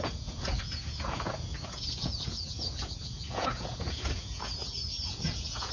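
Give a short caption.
A quiet chicken run: chickens moving about and pecking make scattered light taps and scratches.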